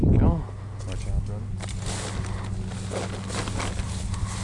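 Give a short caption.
Instant dome tent being handled: its fabric rustling and crinkling, with repeated low thumps as the folded tent and its frame are moved about.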